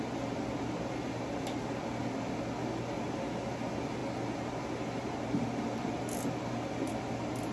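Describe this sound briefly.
Steady hum and hiss of a running fan.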